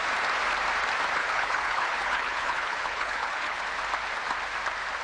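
Large audience applauding a speaker, a dense even clapping that holds steady and eases slightly toward the end.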